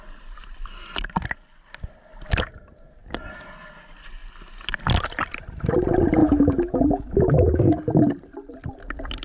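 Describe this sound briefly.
Underwater sound heard through an action camera's housing: a steady crackle of sharp, irregular clicks.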